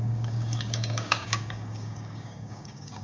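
Light metal clinks and taps of a quick pad spreader tool being fitted against a rear disc brake caliper, with a few sharper clicks about one and a half seconds in and near the end, over a steady low hum.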